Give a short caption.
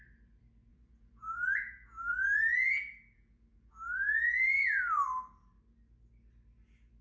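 African grey parrot whistling.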